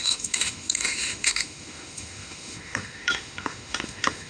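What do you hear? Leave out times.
Garlic being minced with two knives on a wooden cutting board.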